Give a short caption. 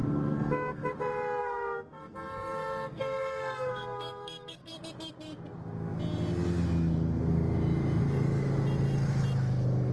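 A stream of motorcycles riding past one after another, engines running.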